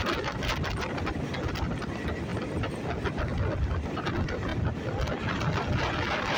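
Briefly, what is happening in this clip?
Alsthom diesel-electric locomotive No. 4135 running, heard from the coach coupled right behind it, together with the steady rumble and clatter of the train rolling along the track.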